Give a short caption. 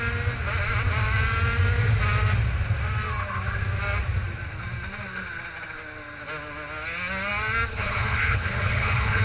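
Racing kart engine heard onboard, revving up along the straights and dropping in pitch as the driver lifts for the corners, rising and falling again and again.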